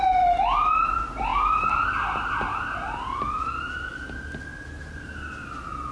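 A siren wailing: a falling tone, then a few quick rising-and-falling sweeps about half a second in, then one long slow rise and fall that grows fainter.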